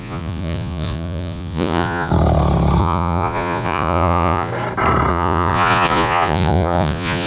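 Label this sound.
dog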